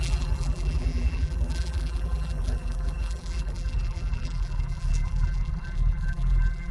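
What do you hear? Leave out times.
Railroad crossing warning bell ringing steadily over the low rumble of a passing passenger train.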